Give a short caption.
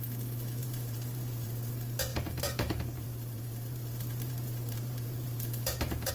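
Onions, garlic and ginger sizzling in a stainless steel sauté pan over a steady low hum.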